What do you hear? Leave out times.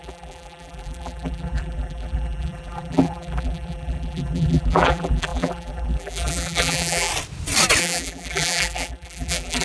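Work at a stack of pulled wooden deck boards.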